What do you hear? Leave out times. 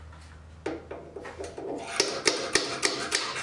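Metal lathe parts being handled: clinks, knocks and clatter as the spur drive centre is taken out of the headstock and a scroll chuck is fitted.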